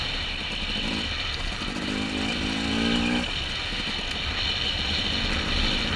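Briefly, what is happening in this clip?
Dirt bike engine ridden along a trail.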